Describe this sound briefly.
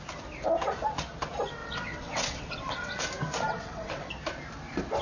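A rooster and hens clucking softly while they feed.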